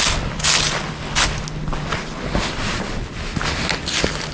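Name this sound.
footsteps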